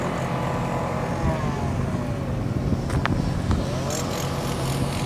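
Steady low engine hum with vehicle noise, and a slow pitch glide up and down like a passing vehicle; a single sharp click about two and a half seconds in.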